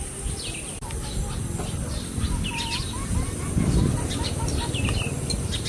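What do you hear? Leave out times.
Birds chirping over and over in short, mostly falling calls, over a steady high-pitched whine and a low rumbling background.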